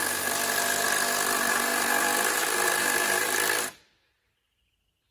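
Handheld power tool driving a fastener into a timber veranda beam, running steadily with a high whine for about four seconds, then stopping suddenly.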